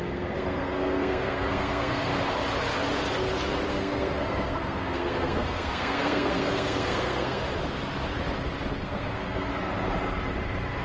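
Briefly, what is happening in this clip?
Side-by-side UTV engine running under changing throttle, its pitch rising and falling as it drives the trail.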